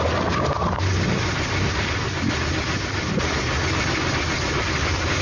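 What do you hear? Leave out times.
Bowling pinsetter machinery running with a steady, loud mechanical rumble.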